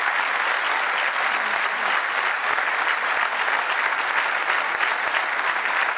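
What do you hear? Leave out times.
Large audience applauding steadily, the dense patter of many hands clapping at once.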